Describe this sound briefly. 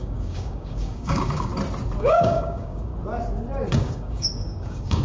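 A basketball bouncing on a concrete court in irregular dribbles and thuds during play, with players' voices calling out now and then.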